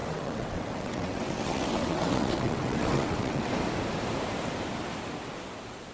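Ocean surf: a wave breaking and washing up the beach, the rush swelling to a peak midway and then slowly fading as it draws back, with some wind buffeting the microphone.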